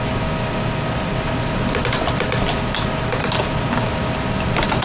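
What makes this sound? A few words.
computer keyboard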